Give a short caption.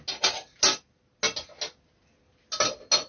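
Stainless-steel spoons being set down one by one on a steel workbench: a long, irregular run of sharp metallic clinks and clacks, some louder than others.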